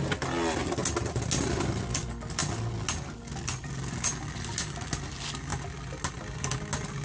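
Two Forneus Beyblade Burst tops spinning in a plastic stadium: a steady whir with sharp clacks about twice a second as the tops strike each other.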